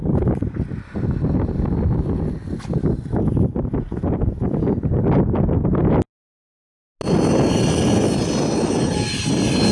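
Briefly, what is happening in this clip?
Heavy wind rumble on the microphone.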